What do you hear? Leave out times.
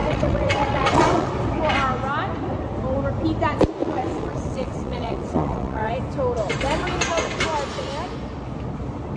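Busy gym background: other people's voices and scattered knocks of equipment.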